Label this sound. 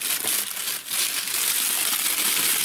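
plastic bag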